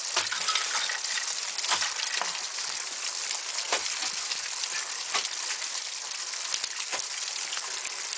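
Water from the unfrozen part of a frozen waterfall falling and spraying steadily over the climber, like heavy rain, with a sharp knock every second or two.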